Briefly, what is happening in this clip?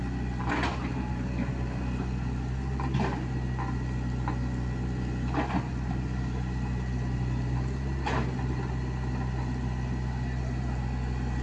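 Komatsu PC75UU mini excavator's diesel engine running steadily while it works.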